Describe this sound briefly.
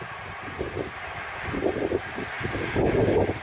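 SNCF BB 7200-class electric locomotive hauling a rake of Corail coaches past at speed. A steady high tone builds as it approaches.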